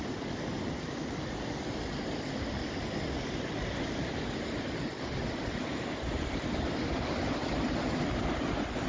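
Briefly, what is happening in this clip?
Steady rush of wind and sea surf breaking against the foot of the cliffs, with no engine or voice standing out.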